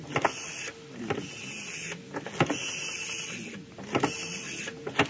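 A number being dialled on a rotary telephone: the dial whirs back with clicks several times in a row, over a faint steady tone.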